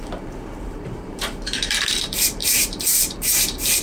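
Aerosol spray-paint can sprayed in a series of short hissing bursts, about two or three a second, starting about one and a half seconds in.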